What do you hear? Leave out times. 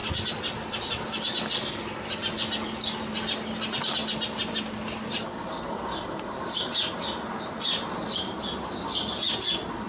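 Small birds chirping in quick, short, high notes, over and over, through the whole stretch.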